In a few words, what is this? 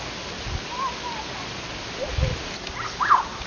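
ambience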